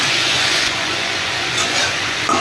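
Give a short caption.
Diced potato, onion and chopped chicken sizzling in oil in a metal kadai.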